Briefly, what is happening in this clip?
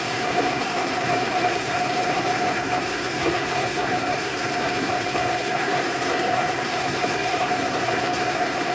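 Metal lathe running steadily with the part spinning in its chuck, its gear train giving a steady whine and a light gear clatter.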